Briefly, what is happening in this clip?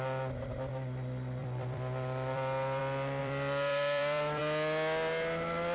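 Race car engine heard from inside the car, accelerating hard with its pitch climbing steadily through a long gear.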